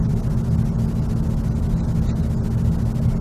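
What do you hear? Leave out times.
Forced-air furnace running: a steady low rumble with a constant droning hum.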